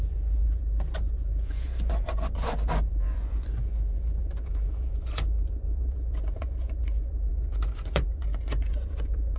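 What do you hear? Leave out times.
The Citroën Berlingo's 1.9 turbo-diesel idles steadily under a series of clicks and knocks as hands work the interior plastics, seat and handbrake.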